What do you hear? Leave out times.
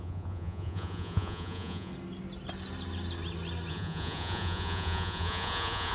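Cordless drill driving a step bit through a plastic trim panel to widen a hole, its motor running steadily.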